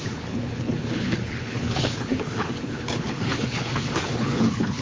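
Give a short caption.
Room noise in a meeting chamber: scattered light clicks, knocks and rustles over a steady low hum.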